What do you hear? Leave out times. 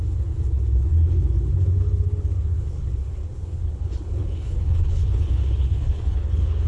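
Volvo B8RLE city bus's six-cylinder diesel engine and road noise heard inside the cabin while driving, a steady low rumble.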